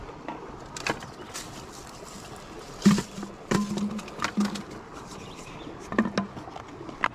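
Footsteps and knocks on loose shale slabs as someone clambers over creek-bank rocks: a dozen or so irregular sharp clicks and clacks of stone against stone and boot against rock.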